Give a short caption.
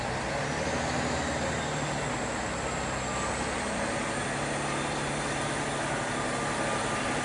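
Diesel multiple-unit trains at a station platform: a Class 158 DMU's engines running.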